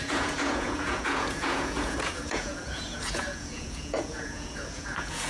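A paper to-do list and a flower-shaped memo clip being handled on a table: a run of soft paper rustles and taps, with one sharp click about two seconds in and two smaller clicks later.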